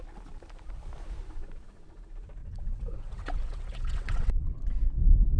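Wind rumbling on the microphone, growing stronger near the end. Over the middle come a few short knocks and splashes as a redfish is let go over the side of the boat into the water.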